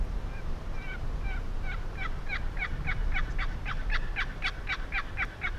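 Hand-worked turkey call: a long run of about twenty short two-tone calling notes that starts soft and slow about half a second in, then speeds up and grows louder until it cuts off at the end. Low wind rumble on the microphone runs underneath.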